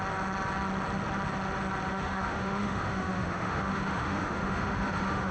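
Walkera QR X350 Pro quadcopter's electric motors and propellers running steadily, a constant buzzing hum.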